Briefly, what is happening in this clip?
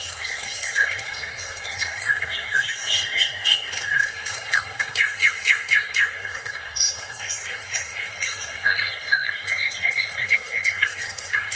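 Several birds chirping and singing at once, with overlapping chirps, whistles and rapid trills throughout, over a steady low background hum.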